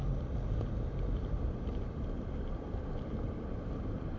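Steady low rumble of outdoor background noise, with faint light ticks above it.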